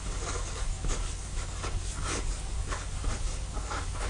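Fineliner pen writing on a sheet of paper: a run of short, irregular scratching strokes as letters and fraction bars are drawn.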